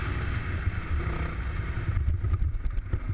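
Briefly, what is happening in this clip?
Off-road motorcycle engine revving up and down as it is ridden along a dirt track, pitch climbing and dropping again and again with short lulls where the throttle eases off. A steady low rumble runs beneath.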